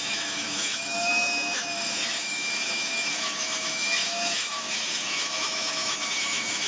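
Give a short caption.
Table saw running with a steady whine from its spinning blade while a crosscut sled carrying a clamped wooden workpiece is pushed through the cut, the pitch sagging slightly under load.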